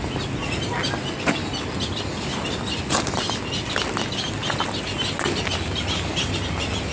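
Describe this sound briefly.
Birds chirping steadily.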